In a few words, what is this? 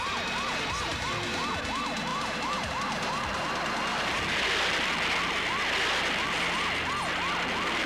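siren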